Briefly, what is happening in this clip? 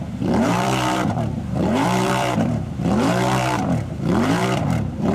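ATV engine revved hard over and over.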